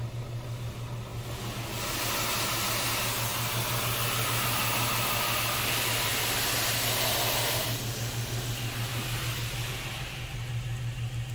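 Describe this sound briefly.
Belanger Saber SL1 touchless car wash working over a car, heard from inside the car: a steady low hum throughout.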